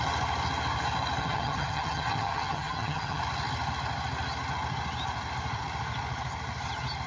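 Two-wheel power tiller's single-cylinder diesel engine running steadily under load as its rotary tiller works dry soil, with a fast, even low beat. It grows gradually fainter as the machine drives away.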